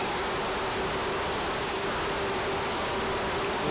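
Steady hum of a Carpathian honeybee colony buzzing in an open hive.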